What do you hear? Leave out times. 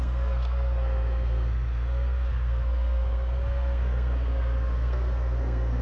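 A John Deere 270 skid steer on Loegering VTS tracks, its engine running steadily and loud as the machine drives and pushes asphalt millings with its bucket. The engine note shifts slightly a few times as it works.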